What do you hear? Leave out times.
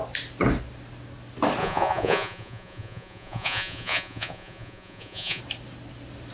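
Scattered light clicks and knocks, with a short stretch of scraping, as a ventilator's battery pack and its metal battery holder are handled and fitted back into place.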